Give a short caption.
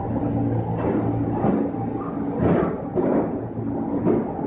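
An R46 New York subway train pulling out and running past at close range: a steady low hum under repeated clacks of the wheels over rail joints.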